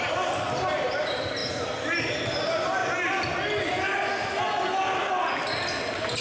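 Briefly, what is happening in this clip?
Basketball game in a large gymnasium: the ball bouncing on the hardwood court amid a constant mix of player and spectator voices, all echoing in the hall.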